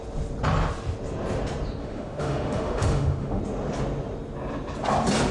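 A kitchen cupboard being opened and shut while someone rummages for an appliance. There is one sharp knock about half a second in, then softer clatter and knocks.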